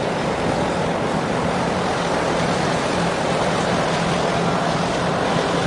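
Steady low mechanical hum from a large container ship moving past close by, mixed with a haze of wind and water noise.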